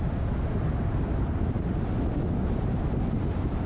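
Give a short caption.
Steady road noise of a car driving at freeway speed: an even, deep rumble of tyres on pavement mixed with wind.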